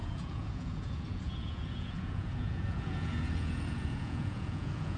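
Road traffic with heavy container trucks passing: a steady low rumble of engines and tyres, a little louder in the second half.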